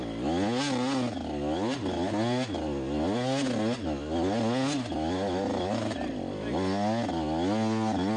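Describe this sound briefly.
KTM 85 SX two-stroke engine revving hard and unevenly as the dirt bike is ridden off-road, the pitch rising and falling over and over as the throttle is worked on and off.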